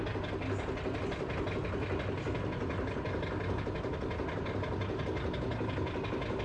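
A fairground thrill ride running at speed, heard from a seat on it: a steady, loud, dense rumble that holds evenly throughout.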